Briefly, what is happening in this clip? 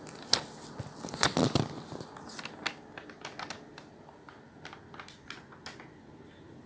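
Small plastic-capped seasoning jar being handled while seasoning is sprinkled over bread slices.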